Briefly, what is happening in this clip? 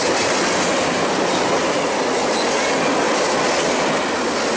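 Freight cars rolling past close by, a steady loud rumble of steel wheels on rail with clicking as the wheels cross rail joints.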